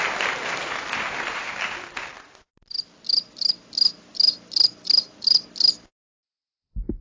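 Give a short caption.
An edited soundtrack of clips cut one after another.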